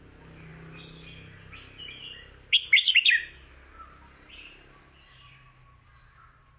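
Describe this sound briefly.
Red-whiskered bulbul singing.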